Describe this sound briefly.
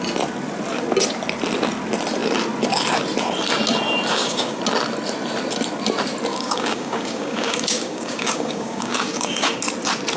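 Close-up chewing and crunching of fried, battered pakoda, with many irregular crisp crackles and snaps.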